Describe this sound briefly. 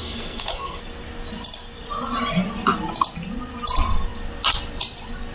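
Computer mouse clicking: a series of short, sharp clicks, several in quick pairs, as objects are picked on screen.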